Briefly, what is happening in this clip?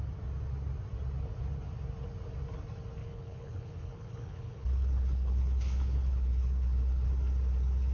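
Truck engine running steadily while driving, heard from inside the cab as a loud low drone.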